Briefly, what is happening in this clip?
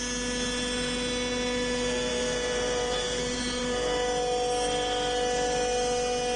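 CNC flatbed cutting table's motors running with a steady hum and whine of several tones at once, some of which stop and start again now and then.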